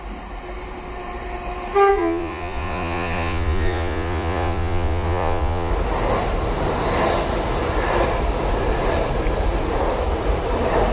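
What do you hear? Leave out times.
A Class 66 diesel freight locomotive, with its two-stroke V12, growing louder as it approaches and passes beneath.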